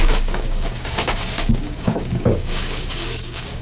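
A stack of football trading cards being handled and flipped through by hand: a brief burst of rustling at the start, then soft scattered clicks and one sharper knock about two and a half seconds in.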